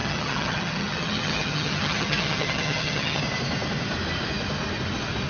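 Double-stack intermodal train's loaded well cars rolling past on the rails with a steady, low rumble of wheels on track.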